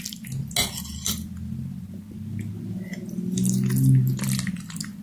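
Metal spoon stirring through wet chicken noodles in a crock pot, with soft squishing and two sharp clicks of the spoon against the pot about half a second in. A low hum swells underneath about three and a half seconds in.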